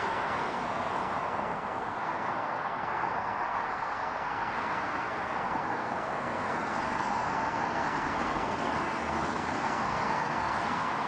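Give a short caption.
Road traffic on a wide multi-lane street: a steady wash of car tyre and engine noise from vehicles passing through a signalized intersection.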